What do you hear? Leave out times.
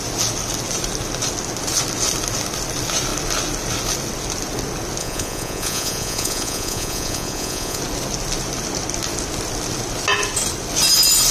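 Onions and ginger-garlic paste sizzling in hot oil in a pan, with a spatula scraping and stirring.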